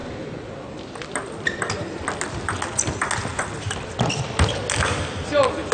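Table tennis rally: the celluloid ball clicks sharply off the rackets and the table, a few strikes a second, starting about a second in and running until near the end.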